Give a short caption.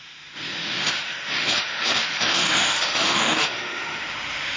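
Dirt bike engine revving up and down as the bike is ridden.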